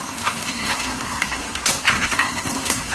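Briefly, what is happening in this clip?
Boiled eggs deep-frying in a small pot of hot oil: a steady sizzle with frequent sharp pops and crackles as the oil spatters, and a spatula stirring them.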